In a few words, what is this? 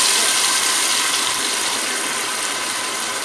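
frying food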